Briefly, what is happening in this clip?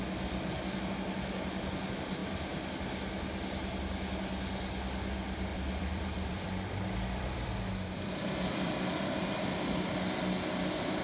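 Euclid TC-12 crawler dozer's twin Detroit Diesel 6-71 two-stroke engines running hard as the dozer pushes dirt with its blade.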